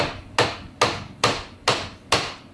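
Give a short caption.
Wooden mallet tapping a walnut rail down onto the tenons of its upright posts to seat the joints.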